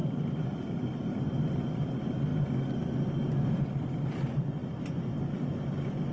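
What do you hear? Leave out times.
Cabin noise of an American Eagle regional jet on its takeoff roll and initial climb.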